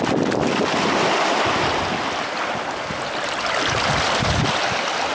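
Seawater surging up through a hole in a rock shelf, gurgling and splashing over the steady wash of surf. A burst of splashy gurgles comes about half a second in, and a deeper gush near the end.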